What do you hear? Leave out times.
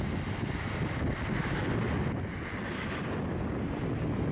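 Airbus A321 jet engines running with a high whine and a steady rumble as it taxis onto the runway.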